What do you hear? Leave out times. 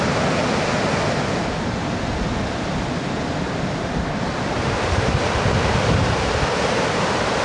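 Water of the Skógá river rushing steadily over waterfalls and rapids, with wind buffeting the microphone.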